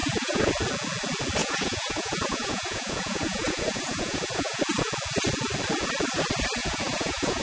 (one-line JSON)
{"title": "Mumbai, Elephanta Island, fighting monkeys", "date": "2011-03-13 15:58:00", "description": "India, maharashtra, Mumbai, Elephanta Island, Monkey, Elephanta Island (also called Gharapuri Island or place of caves) is one of a number of islands in Mumbai Harbour, east of Mumbai, India. This island is a popular tourist destination for a day trip because of the islands cave temples, the Elephanta Caves, that have been carved out of rock.", "latitude": "18.96", "longitude": "72.93", "altitude": "68", "timezone": "Asia/Kolkata"}